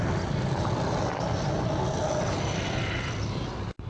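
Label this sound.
ambience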